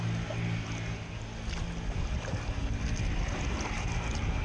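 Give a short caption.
Kayak moving through calm river water: water lapping and splashing at the hull and paddle, with scattered drips and small splashes, wind gusting on the microphone, and a steady low hum underneath.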